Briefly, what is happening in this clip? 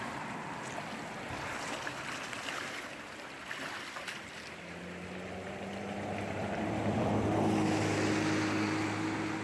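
Shallow creek water rippling steadily over stones.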